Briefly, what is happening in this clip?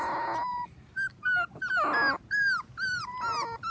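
Four-week-old Dachshund puppy whimpering.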